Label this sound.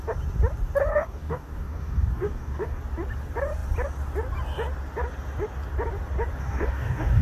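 meerkat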